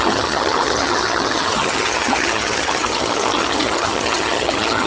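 Shallow river running steadily over cobbles and rocks, a continuous rushing babble of water.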